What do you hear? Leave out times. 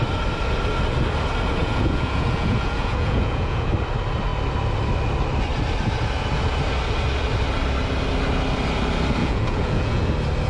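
Suzuki V-Strom 650 XT's V-twin engine running at a steady cruising speed under a constant rush of wind and road noise.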